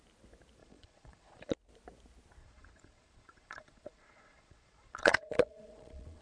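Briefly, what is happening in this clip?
Underwater sound picked up by an action camera in its waterproof housing: a steady, muffled low rumble of water with scattered clicks and a few sharp knocks.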